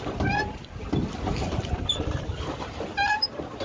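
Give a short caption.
Rowboat under way on a lake: irregular knocks and water noise.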